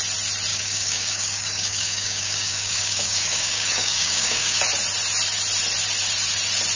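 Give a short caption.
Steady frying hiss of shredded cabbage, carrot, peas and onion cooking in a metal kadhai.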